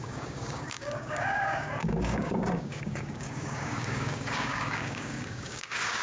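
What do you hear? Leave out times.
Dry gritty sand crumbling from the hands and pouring into a tub in hissing rushes.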